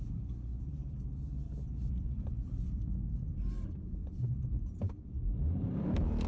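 All-wheel-drive car driving on a snow-covered road, its engine and tyres rumbling steadily, heard from inside the cabin. A few knocks and rattles come in the second half.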